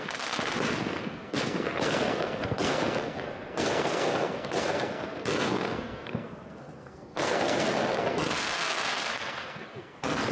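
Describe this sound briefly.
Aerial fireworks from firework batteries firing shot after shot.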